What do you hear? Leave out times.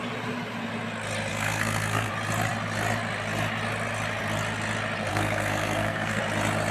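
Mahindra 415 DI tractor's four-cylinder diesel engine running steadily under the load of a fully laden trolley.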